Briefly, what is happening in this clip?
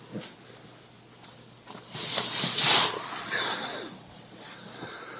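Yorkshire terriers scuffling with a plush toy on a blanket-covered couch.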